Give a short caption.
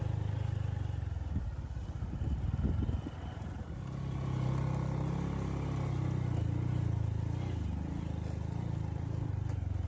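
Low, steady rumble of a ride on a small motorcycle: the engine running with wind buffeting the microphone, swelling and easing irregularly.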